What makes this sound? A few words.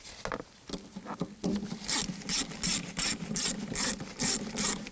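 ratchet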